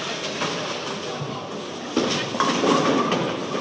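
Bowling ball rolling down the wooden lane with a steady rumble, then hitting the pins about two seconds in, followed by the clatter of falling pins.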